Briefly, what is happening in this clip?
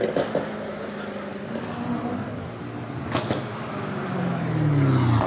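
Loud sports-car exhaust, chiefly the twin-turbo V8 of a widebody BMW 650i Gran Coupé: several hard pulls where the engine revs up and drops off, with sharp exhaust pops and crackles between them.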